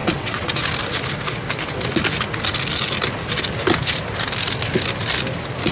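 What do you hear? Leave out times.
Poker chips clicking as players handle them at the table: a scatter of irregular light clicks.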